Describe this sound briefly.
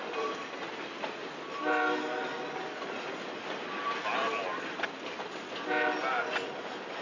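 Freight cars rolling past, wheels clicking over the rail joints with a thin steady wheel squeal.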